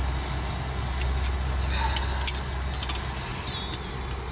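Small backpacking canister gas stove burning turned up high, a steady low rush, with a few light metal clicks as a titanium pot is set on it. Faint bird chirps near the end.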